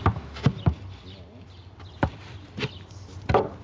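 A donkey being led at a walk on packed dirt, its hooves and a person's footsteps giving about six sharp, irregular knocks.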